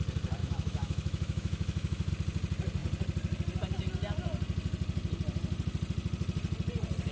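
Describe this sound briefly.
Small outboard motor of a wooden river ferry boat running steadily under way, a constant low drone, with faint voices now and then over it.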